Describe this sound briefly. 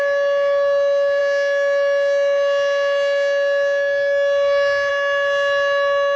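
Dual-rotor Fedelcode Type Mach 5 outdoor warning siren sounding a steady alert tone, both choppers working. It runs slow and wavers a little in pitch.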